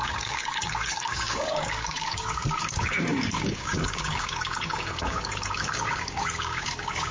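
Old engine oil pouring from the sump drain of a Toyota 80 Series Land Cruiser into a drain pan, a steady splashing stream.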